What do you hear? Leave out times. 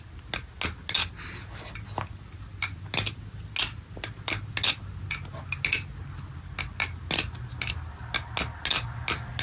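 Stitched Steel Alien balisong being flipped.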